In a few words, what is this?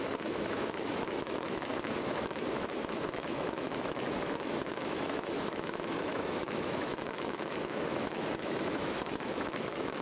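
fireworks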